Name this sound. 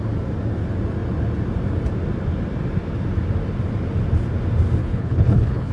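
car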